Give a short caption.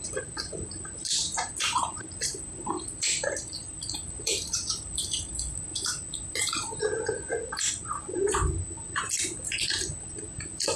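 A person chewing mouthfuls of rice and curry eaten by hand: soft, irregular wet mouth clicks and smacks.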